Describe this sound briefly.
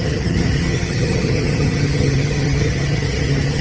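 A steady low motor hum, like an engine idling.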